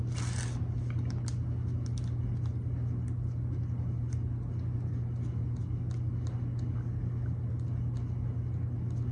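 Light clicks and taps of small utensils against iced cookies, plastic wrap and the tabletop, scattered irregularly over a steady low hum.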